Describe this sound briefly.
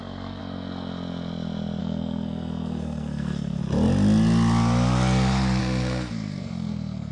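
Custom Honda Zoomer 50cc scooter's single-cylinder four-stroke engine approaching at speed and growing steadily louder.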